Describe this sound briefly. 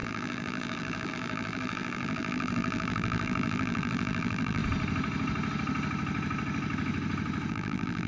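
Two-wheel walking tractor's single-cylinder diesel engine running steadily under load as it pulls a straw-gathering rake through rice stubble.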